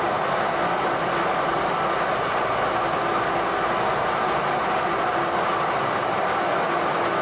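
OrlyVal VAL automated rubber-tyred light-metro train running steadily through a tunnel, heard from inside the front car: an even rolling rumble with a faint steady whine.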